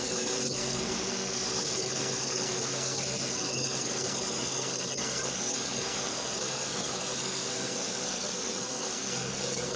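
Homemade CNC router's 775 DC spindle motor running with a steady high whine as a 2.5 mm three-flute end mill cuts plywood. A lower machine hum underneath fades in the middle and comes back strongly near the end.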